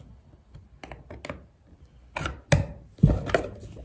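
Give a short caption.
Clicks and knocks from the lid of a metal wax tin being pried off with a flat tool and set down.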